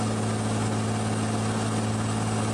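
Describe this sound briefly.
Cirrus SR22's six-cylinder piston engine and propeller droning steadily in cruise flight, a constant low hum with no change in pitch or power.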